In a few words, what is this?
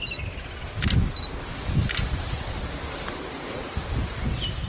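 insects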